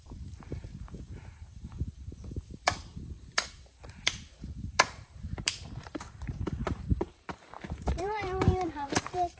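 Footsteps on a dirt hiking trail with dry leaves, uneven thuds, with a run of five sharp, evenly spaced clicks like shoes striking hard ground or stone steps in the middle. A child's voice is heard briefly near the end.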